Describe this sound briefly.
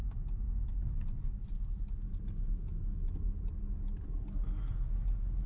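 Inside the cabin of a Mitsubishi ASX II, its 1.3-litre four-cylinder petrol engine runs under a steady low rumble of tyre and road noise.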